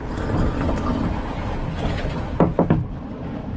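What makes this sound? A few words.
wind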